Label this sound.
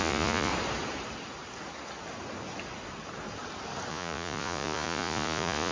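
ocean waves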